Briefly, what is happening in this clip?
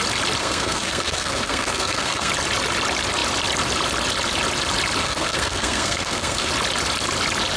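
Running water pouring into a tub and bubbling around submerged salt-cured venison legs as the salt is soaked out of them.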